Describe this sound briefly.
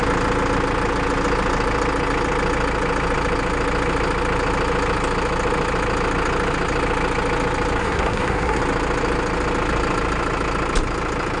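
Zetor Forterra HD 150 tractor's four-cylinder diesel engine idling steadily.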